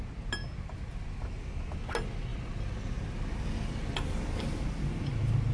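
Steel hex bolts clinking against each other and the pump's impeller as they are threaded in by hand: a few sharp metallic clicks, the loudest about two and four seconds in, over a steady low rumble.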